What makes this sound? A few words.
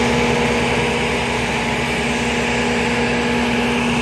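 track machine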